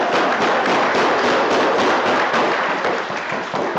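A large group singing together loudly over hand drums being beaten, the voices and drum strikes merging into one dense wash of sound.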